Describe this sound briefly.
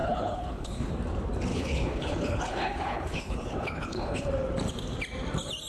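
Basketball practice on a hardwood gym floor: balls bouncing repeatedly, with players calling and shouting over them, echoing in the large hall.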